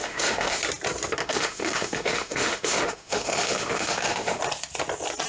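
Plastic packaging and paper crinkling as a diamond painting kit is handled, a run of small crackles and clicks with the sharpest crackle a little past the middle.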